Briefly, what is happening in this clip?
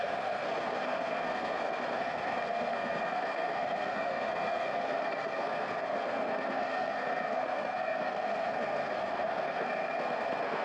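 A small vehicle engine running as it travels along the road, with a steady rapid pulse.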